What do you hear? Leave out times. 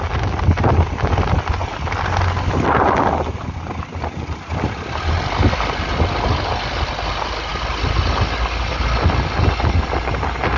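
Wind buffeting the microphone.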